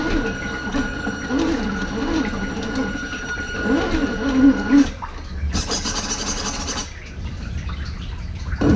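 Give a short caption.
RC4WD Trail Finder 2 scale RC truck driving, its electric motor and gear train whining up and down in pitch with the throttle, with tyres scraping over ground; it stops and starts a few times.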